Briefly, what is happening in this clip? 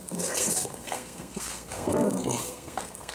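Close-up eating sounds of people eating saucy chicken liver and gizzard curry by hand.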